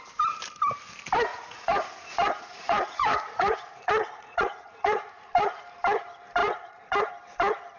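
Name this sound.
dog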